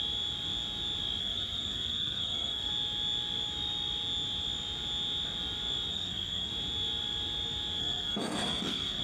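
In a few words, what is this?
crane alarm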